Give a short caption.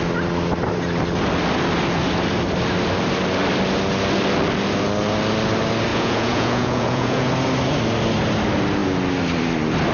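Motorcycle engine running while riding.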